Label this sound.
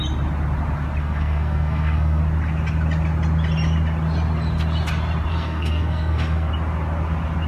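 tennis ball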